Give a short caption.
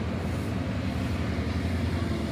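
Street traffic: a steady rumble of passing engines, with a few short sharp knocks or clicks.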